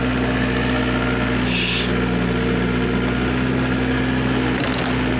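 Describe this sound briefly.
Neuson 6003 excavator's diesel engine running steadily, with scattered knocks and a few brief hisses.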